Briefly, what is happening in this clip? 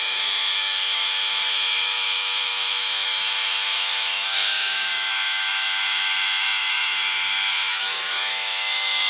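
Remington electric shaver running with a steady buzz as it is moved over short cropped hair at the front hairline; its tone roughens briefly a few times as it passes over the hair.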